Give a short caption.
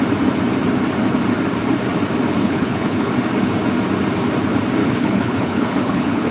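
Steady low rumbling hum in a kitchen while pots heat on an electric stovetop, even throughout with no clatter.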